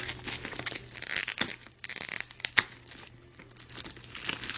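Plastic shrink wrap crinkling and tearing as it is pulled off and handled around a DVD box set, a dense run of sharp crackles.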